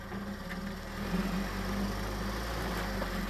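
Willys flat-fender jeep's engine running as the jeep drives slowly through snow, a steady low hum that gets louder about a second in.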